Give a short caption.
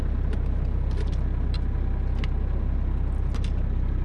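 Fishing boat's engine running with a steady low hum, under scattered clicks and knocks of fishing tackle being handled.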